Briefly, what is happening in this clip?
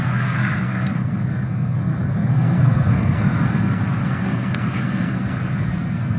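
A car running, a steady low hum with a hiss on top.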